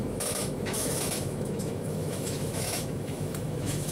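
Small metal hand tools handling a gold chain on a jeweller's bench: three short, faint scrapes and clicks, about half a second in, at about a second, and near three seconds, over a low steady hum.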